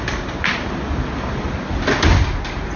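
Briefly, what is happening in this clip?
Knocks and clicks of a door being handled.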